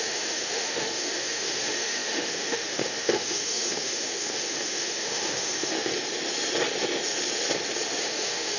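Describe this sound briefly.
Oxy-acetylene cutting torch: the preheat flame runs with a steady low rush.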